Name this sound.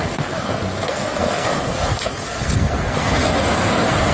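surf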